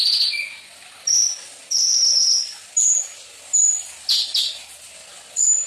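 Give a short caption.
A caged konin ('kolibri ninja') sunbird singing loudly: high-pitched chirps and short whistled notes in quick runs, broken by brief pauses.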